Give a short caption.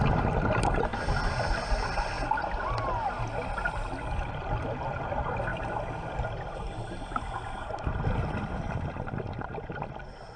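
Underwater sound of scuba divers breathing through their regulators: a continuous bubbling wash.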